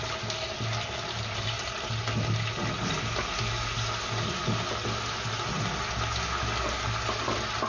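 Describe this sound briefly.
Chicken and onions frying in oil in an aluminium pot, a steady sizzle as the chopped tomatoes go in.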